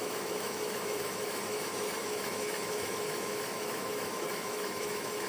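Ceiling fan running steadily: a quiet, even rush of air with a faint steady hum.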